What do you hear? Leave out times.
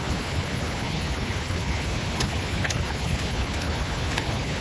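A steady, even hiss throughout.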